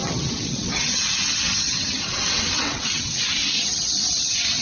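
A hissing, rushing noise that swells and eases, louder about a second in and again around four seconds in.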